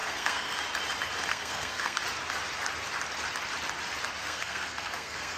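Arena crowd applauding, many hands clapping at once, a steady clatter that slowly eases off.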